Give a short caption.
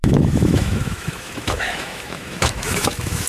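Gusty low rumble of wind buffeting the microphone outdoors, with no bird calls.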